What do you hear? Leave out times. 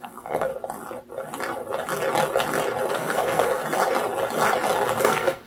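Wooden skewer scratching in small circles through wet acrylic paint on the panel.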